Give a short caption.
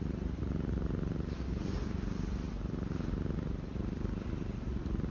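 Domestic cat purring close to the microphone, a steady fine rumble.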